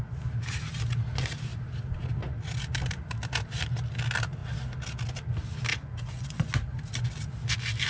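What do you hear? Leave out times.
Paper being handled on a desk: sheets rustling and sliding under the hands as glued collage paper is pressed down.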